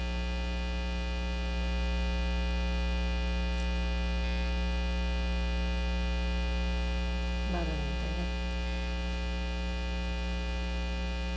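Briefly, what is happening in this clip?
Steady electrical mains hum with a dense stack of overtones, picked up by the recording chain.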